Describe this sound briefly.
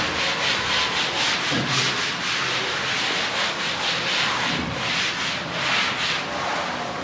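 Cloth wiping a chalkboard: quick, repeated back-and-forth strokes rubbing the board clean of chalk.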